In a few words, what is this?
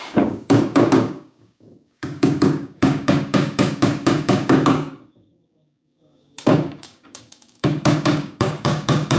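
hammer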